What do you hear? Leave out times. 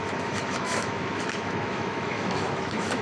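Steady fast-food restaurant background noise with a faint steady tone running through it. Scattered light clicks and rustles come as a wallet is opened and banknotes are pulled out at the counter.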